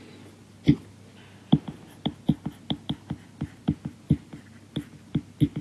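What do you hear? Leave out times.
Stylus tapping on a tablet screen while handwriting.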